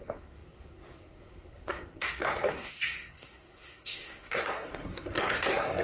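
Plastic tiered ball-track cat toy rattling as kittens bat at it: balls clatter round the tracks and paws knock the plastic, in several short bursts from about two seconds in.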